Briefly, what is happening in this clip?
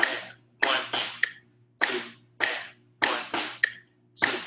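Snare drum played with sticks: a steady run of sharp strokes in sixteenth- and eighth-note rhythms, grouped into short phrases with brief gaps, working through a check pattern alternating with written rhythm lines.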